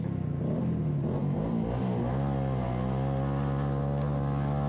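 Motorcycle engine running, its pitch rising and falling for the first couple of seconds, then holding steady.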